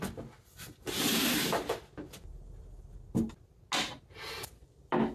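An aluminium telescope carry case being opened and unpacked: a soft latch click, a rustle of about a second as the lid and foam are handled, then a few sharp knocks and clacks as the refractor is set down on the wooden tabletop.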